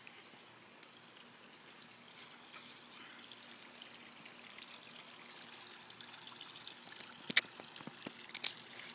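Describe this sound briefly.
Swimming-pool water trickling and lapping as a steady soft hiss.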